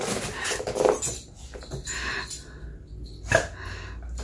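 A large dog's noises as it moves about over a raised pet cot, with one short knock about three and a half seconds in.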